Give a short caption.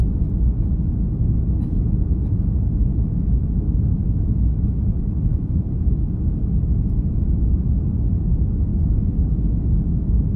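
Cabin noise of a Boeing 737-300 on approach with its flaps extended: a steady low rumble of airflow and engines.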